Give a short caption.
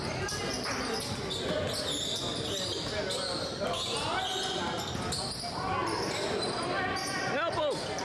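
Basketball dribbled on a hardwood gym floor during a game, the bounces echoing in the hall, with players' and spectators' voices throughout.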